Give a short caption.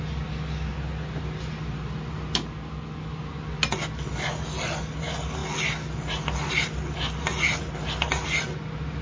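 A spoon stirring orange sauce in a dark nonstick saucepan as it simmers and thickens, scraping and clinking against the pan in bursts.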